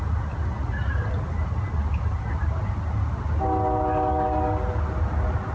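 A horn sounds once, held steady for just over a second, about two-thirds of the way in, over a steady low background rumble.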